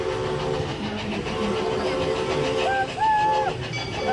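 Steam whistle of Worlds of Fun Railroad No. 33 "Eli", a 1973 Crown Metal Products 4-4-0 replica steam locomotive, sounding repeated blasts. The whistle sounds a chord of several steady notes. About three seconds in, it gives a louder, higher note that rises and falls, then returns to the chord near the end.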